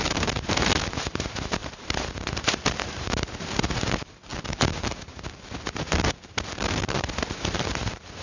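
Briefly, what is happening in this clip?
Wind buffeting the microphone: a loud, ragged rumble and crackle that gusts unevenly, with a few brief dips.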